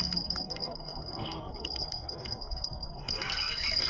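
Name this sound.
fishing reel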